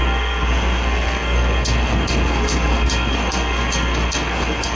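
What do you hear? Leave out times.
Loud, steady electrical hum and buzz throughout.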